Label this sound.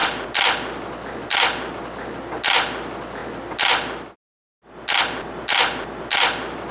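camera shutter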